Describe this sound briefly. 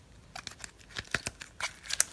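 Floam, slime packed with tiny foam beads, pressed and squeezed by hand, in several bursts of crunchy noise with quiet stretches between.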